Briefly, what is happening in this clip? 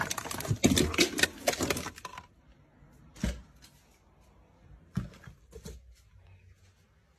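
Kitchen handling noises: scattered knocks, thuds and sharp clicks as things are moved around.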